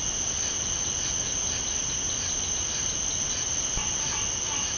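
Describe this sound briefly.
Night insect chorus.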